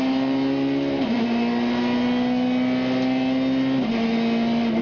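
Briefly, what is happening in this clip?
Citroën C2 R2 Max rally car's 1.6-litre four-cylinder engine driven hard on a stage, heard from inside the cockpit: the revs climb and drop sharply again and again with gear changes, with a few deeper dips and pick-ups for slowing into corners.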